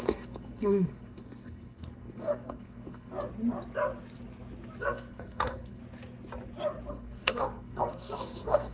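Close-up chewing and wet mouth smacking of people eating soup and bread, in quick repeated bursts, with a few sharp clicks of metal spoons against glass bowls. A short hummed "mm" of enjoyment comes about half a second in.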